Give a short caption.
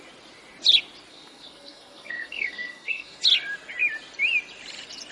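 Small birds chirping and calling in short, scattered bursts, with a quieter stretch between them.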